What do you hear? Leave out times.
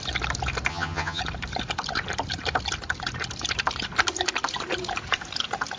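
Dog lapping water with its tongue: a rapid, unbroken run of short clicks.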